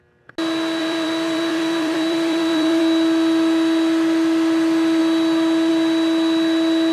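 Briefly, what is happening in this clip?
Router-table router running steadily with a high whine while a thin wooden rail is fed past a round-over bit.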